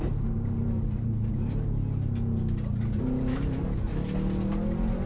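Subaru Impreza GT rally car's turbocharged flat-four engine heard from inside the cabin under hard acceleration, the revs dropping and climbing again with quick gear changes. Tyre and road noise runs underneath, with many short knocks and rattles from the car on the rough road.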